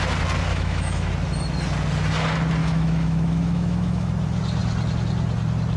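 A car engine runs with a steady low drone, heard from inside the cabin as the car drives slowly. A brief rushing sound comes about two and a half seconds in, and the sound changes abruptly near the end.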